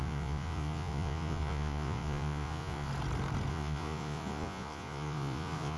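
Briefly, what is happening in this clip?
Piston engine of a single-engine propeller airplane running at low taxi power close by: a steady drone with a strong low hum.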